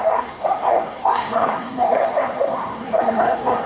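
A fluffy shelter dog whining in a string of short high-pitched whimpers while it nuzzles a person's face.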